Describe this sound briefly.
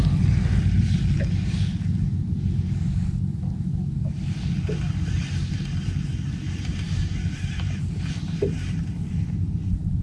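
Wind rumbling on the microphone, steady and low.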